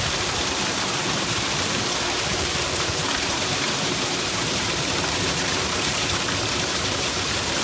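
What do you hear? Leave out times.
Water rushing through a canal lock's wooden gates, a steady, even hiss.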